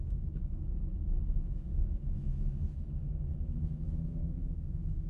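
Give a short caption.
A car driving slowly, heard from inside the cabin: a steady low engine and road rumble, with a faint engine hum that rises and falls in pitch.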